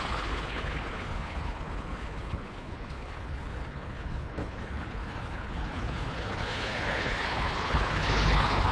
Ascolto il tuo cuore, città. I listen to your heart, city. Chapter LXXXV - Night walk round 11 p.m. but Bibe Ron is closed in the days of COVID19 Soundwalk
"Night walk round 11 p.m. but Bibe Ron is closed in the days of COVID19" Soundwalk"
Chapter CLXXIII of Ascolto il tuo cuore, città. I listen to your heart, city
Wednesday, May 19th, 2021. The first night of new disposition for curfew at 11 p.m. in the movida district of San Salvario, Turin. Walk is the same as about one year ago (go to n.85-Night walk et Bibe Ron) but this night Bibe Ron is closed. About one year and two months after emergency disposition due to the epidemic of COVID19.
Start at 10:25 p.m. end at 11:02 p.m. duration of recording 37’09”
As binaural recording is suggested headphones listening.
The entire path is associated with a synchronized GPS track recorded in the (kmz, kml, gpx) files downloadable here:
similar to 85-Night walk et Bibe Ron
Provincia di Torino, Piemonte, Italia, 19 May 2021